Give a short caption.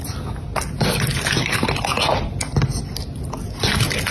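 Dog eating raw chicken breast, with wet chewing, biting and smacking sounds.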